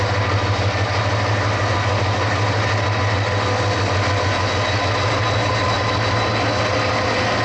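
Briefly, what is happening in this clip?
Diesel locomotive engine running with a steady whine over a pulsing low rumble.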